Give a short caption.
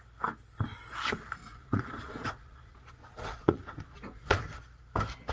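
A person's footsteps and shuffling on a hardwood floor: irregular light taps, knocks and scuffs.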